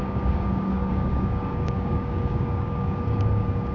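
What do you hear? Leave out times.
Cabin noise of a CRJ700's rear-mounted GE CF34 turbofans running steadily at low taxi power, a constant whine over a deep rumble.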